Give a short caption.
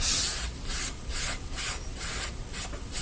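Sponge loaded with soft chalk pastel rubbed back and forth across paper.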